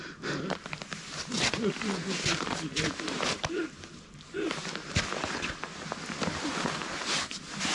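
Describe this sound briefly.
Boots stepping and scuffing on snow-dusted ice, with scattered sharp knocks and clicks.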